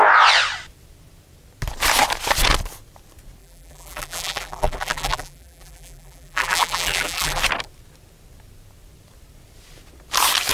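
Tissue paper being torn apart by hand, in about five separate rustling bursts a second or so long with short pauses between, the first the loudest.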